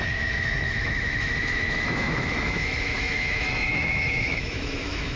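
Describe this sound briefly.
Bimotal Elevate 750 W e-bike drive motor whirring under throttle: a steady high whine that slowly rises in pitch as the bike speeds up.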